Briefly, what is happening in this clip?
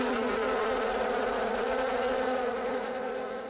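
Several flies buzzing in flight, a steady pitched drone.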